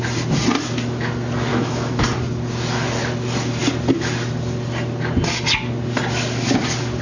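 Large plastic glue jugs handled and poured into a ceramic bowl: scattered soft rubbing and crinkling of the plastic over a steady low hum.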